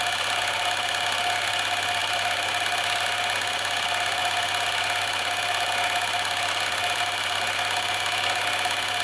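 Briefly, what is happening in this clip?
A steady mechanical whirring drone with a low hum underneath, unchanging in level and pitch.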